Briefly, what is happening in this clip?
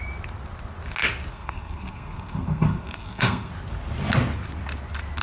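Obsidian being pressure flaked with a copper-tipped flaker: a series of sharp, short clicks as small flakes snap off the edge.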